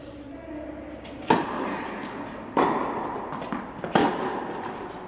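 Three tennis balls struck hard by racket strings in a rally, about one and a half seconds apart. Each hit echoes on in a large indoor tennis hall.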